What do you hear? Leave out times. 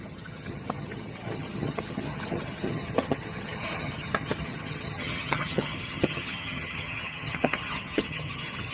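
Bananas frying in butter in a pan: a steady sizzle with scattered small pops and spits.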